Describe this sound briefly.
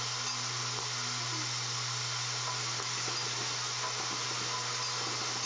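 Automated assembly machine running: the steady low buzz of vibratory bowl feeders, with light rattling and clicking of metal parts and mechanisms over it.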